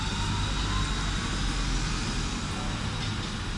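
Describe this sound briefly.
Alstom Citadis 302 tram pulling away from a stop.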